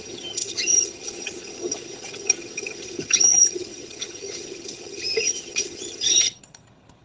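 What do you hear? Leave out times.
Manatee calls.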